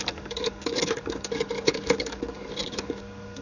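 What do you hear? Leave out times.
Irregular light clicks and taps of hands and a screwdriver handling the circuit boards, connectors and metal case of an open Arcam Alpha 6 CD player during reassembly. A faint steady hum runs under them.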